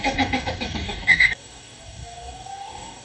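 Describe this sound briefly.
Male common blackbird singing.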